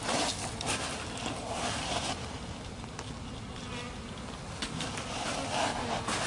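Honeybees buzzing in and around a package of bees, a steady hum of many bees. A few short crunches of footsteps on gravel are heard over it.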